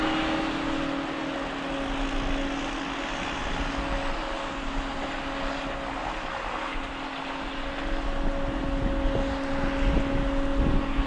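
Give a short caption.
Krone BiG X forage harvester chopping maize, its engine and chopping gear running at a steady drone with a held whine, with the accompanying tractor's engine running alongside.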